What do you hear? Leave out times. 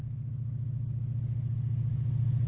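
American-built diesel locomotive hauling a passenger train.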